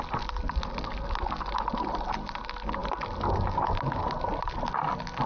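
Underwater sound over a coral reef: a dense, irregular crackle of sharp clicks, the crackle of snapping shrimp, over a faint steady hum.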